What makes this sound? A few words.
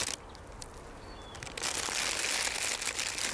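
plastic bag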